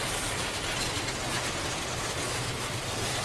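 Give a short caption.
Freight train cars rolling past at close range.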